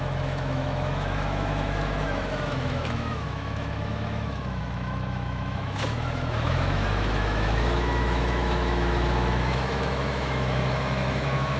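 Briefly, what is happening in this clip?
Kubota M7040 tractor's four-cylinder diesel engine running under load while pulling a disc plough through wet ground.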